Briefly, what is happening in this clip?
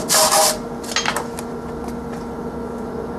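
Wire brush scrubbing a fresh stick weld on a cast iron foot, cleaning off slag.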